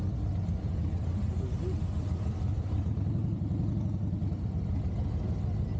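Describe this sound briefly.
Harley-Davidson motorcycle's V-twin engine running at low speed through city traffic, a steady low engine note heard from the bike itself.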